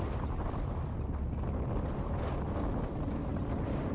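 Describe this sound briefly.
Heavy wind rushing over a GoPro Hero 5 Black's microphone on a moving motorcycle at highway speed, a steady low rumble with the bike's engine sound buried in it.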